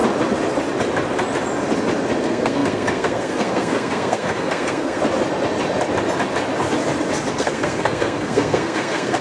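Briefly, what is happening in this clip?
Freight train cars, mostly loaded tank cars, rolling past close by: a steady rolling rush of steel wheels on rail with repeated clickety-clack as the wheels cross rail joints.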